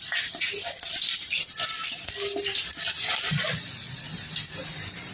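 Raw banana slices frying in hot oil for banana chips: a quiet, steady sizzle with scattered small crackles, as the slices are stirred with a slotted metal spatula.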